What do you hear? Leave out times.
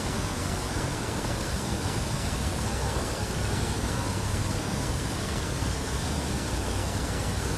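Steady rush of running water, an even hiss across all pitches with a low rumble under it that never lets up.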